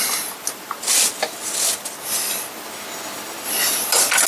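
Kitchen counter handling noises: several short crinkly swishes of plastic cheese packaging being handled, with a few light clicks, then a quick cluster of sharp taps near the end as a tin can is picked up.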